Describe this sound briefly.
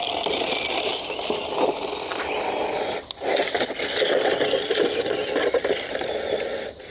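FMS FCX18 Hummer EV micro RC crawler crawling over rock in low gear: faint whir of its small electric motor and geartrain, with its tyres scraping and crunching on stone and dry leaves.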